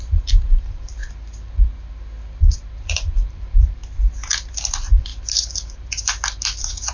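Pokémon trading cards handled and flicked through one by one: short crisp card slides and snaps, busier in the second half, with soft bumps against the wooden desk.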